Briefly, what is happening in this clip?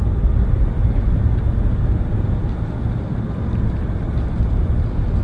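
The Boeing 747-400's jet engines at taxi power.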